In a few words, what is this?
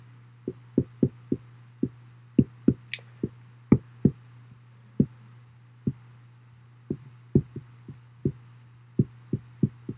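marker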